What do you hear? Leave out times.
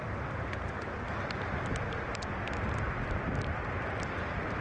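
Twin-engine widebody jet airliner landing on a wet runway: steady engine rumble with tyre spray.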